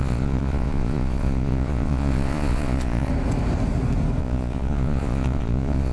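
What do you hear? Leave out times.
A motorcycle engine idling steadily close by, with a few light clicks over it.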